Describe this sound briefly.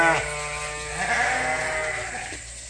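A flock of ewes bleating, one call after another throughout, several sheep at different pitches, over a steady low hum.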